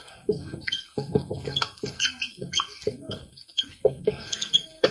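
Marker pen squeaking and tapping on a whiteboard as a line of handwriting is written: a quick, uneven run of short squeaks and light knocks.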